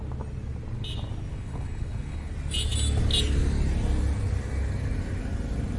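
Roadside traffic: motorcycles and other vehicles passing with a steady low engine and tyre rumble. Two short, sharp high-pitched sounds come about three seconds in and are the loudest part.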